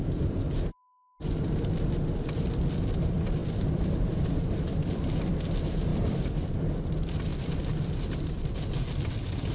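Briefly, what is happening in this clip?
Heavy rain and wind pounding a moving vehicle, with a steady deep rumble throughout.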